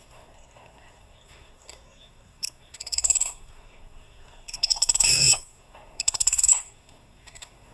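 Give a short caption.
Spider monkeys calling.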